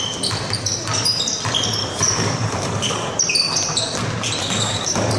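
Basketball game on a gym court: sneakers squeaking many times in quick, short, high chirps, with a ball bouncing and crowd voices underneath.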